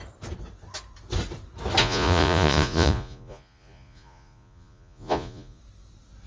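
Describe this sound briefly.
Long wooden strips and rods being moved about, knocking and scraping against each other and the wooden shed wall in several bursts of clatter with quiet gaps between.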